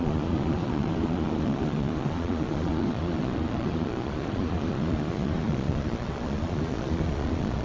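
Ocean surf breaking on a sandy beach, a steady rushing noise, mixed with wind on the microphone.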